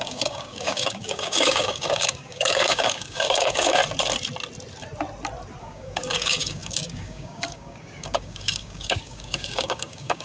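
Ice cubes dropped by hand into a glass jug of drink, clinking and knocking against the glass in irregular clusters.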